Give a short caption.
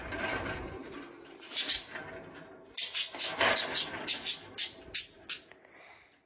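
Budgerigars calling.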